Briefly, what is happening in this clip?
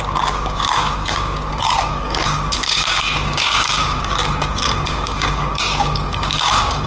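Crispy deep-fried pork knuckle skin crunching and crackling under a person's bites and chewing, in many irregular crunches.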